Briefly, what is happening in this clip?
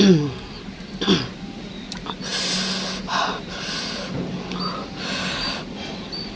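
Mouth sounds of a woman eating pomelo with sambal.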